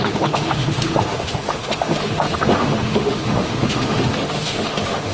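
Pot of clear salmon-head soup at a boil: broth bubbling steadily with a dense run of small pops.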